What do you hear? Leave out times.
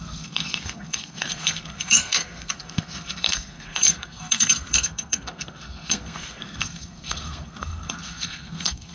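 Irregular metallic clicks and clinks of a small hand tool and bolt at a mountain bike's rear dropout as a pannier rack mounting is done up by hand, a few with a brief ring.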